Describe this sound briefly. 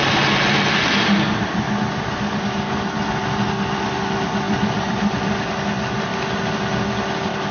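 Kearney & Trecker horizontal milling machine running with its arbor cutter milling a spline groove in a Delrin shaft.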